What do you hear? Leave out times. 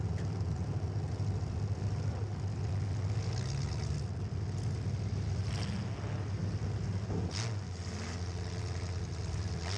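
Demolition derby car's engine idling loudly and steadily, heard close from a camera mounted on its hood.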